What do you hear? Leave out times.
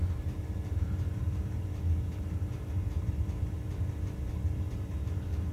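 Steady low hum and rumble of an aquarium's air-driven sponge filters and their air pump.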